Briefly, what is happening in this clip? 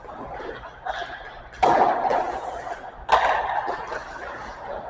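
Hockey pucks being shot and struck with sticks on an ice rink: about five sharp cracks spread through, each ringing out briefly.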